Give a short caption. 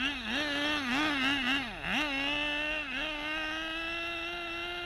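Tamiya TG10 Mk.1 RC car's small nitro glow engine running at high revs, its pitch mostly steady.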